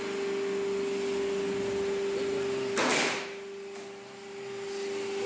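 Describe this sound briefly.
Bending press machine running with a steady motor hum, broken by a handful of sharp metallic knocks at uneven intervals.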